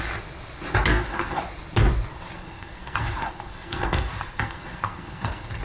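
Hands kneading and punching down a ball of risen yeast dough on a work surface: irregular soft thumps of the dough being pressed and slapped against the table, the loudest about one and a half seconds in.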